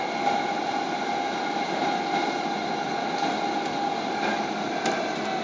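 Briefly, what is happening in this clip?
Madrid Metro train running through a tunnel: a steady whine from the traction motors over wheel-on-rail noise.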